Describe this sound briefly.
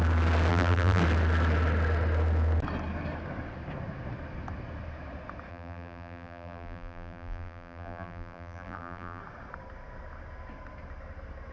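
Caterpillar 600 hp diesel engine of a DB Class 363 shunting locomotive running as the locomotive moves slowly through the yard, a steady low drone that swells as it comes close.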